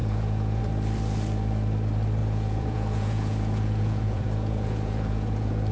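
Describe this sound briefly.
Fishing boat's engine running steadily.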